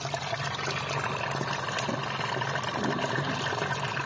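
Water gushing steadily from a flexible hose outlet and splashing onto the ground, pushed by a 12-volt DC water pump. A steady low hum from the pump running sits under the splashing.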